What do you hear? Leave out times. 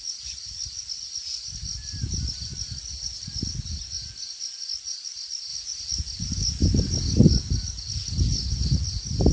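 Insects chirring steadily in a continuous high, pulsing chorus. Over it, low rumbling gusts of wind buffet the microphone.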